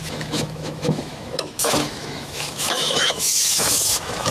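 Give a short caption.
Knocks, clicks and rubbing of the Starlink dish's mast being worked onto its pole mount.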